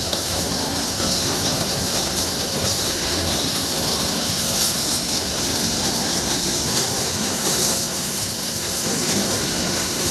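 Tractor-driven paddy thresher running: the tractor's engine turns the thresher's drum through a PTO shaft, making a loud, steady, unbroken machine noise.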